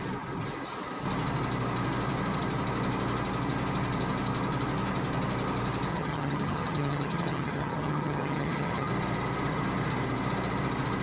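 Powered hydraulic pump driving a tube bender's ram as it bends a steel tube for a race-car front end. It runs as a steady mechanical hum, stepping up louder about one and a half seconds in and holding even.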